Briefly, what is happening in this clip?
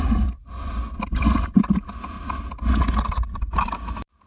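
A swimmer's heavy breathing through a full-face snorkel mask, with water sloshing and gurgling at the surface.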